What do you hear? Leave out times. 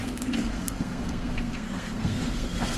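Wind buffeting the microphone and choppy lake water slapping against a small wooden boat's hull.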